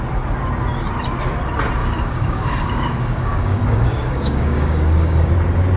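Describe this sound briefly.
Low rumble of a motor vehicle's engine.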